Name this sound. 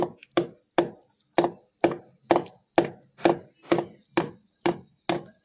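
hammer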